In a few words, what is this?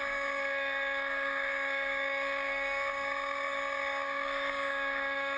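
electric motor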